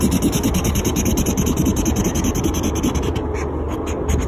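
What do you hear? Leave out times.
Felt-tip marker scribbling on paper, colouring in an area with rapid back-and-forth strokes.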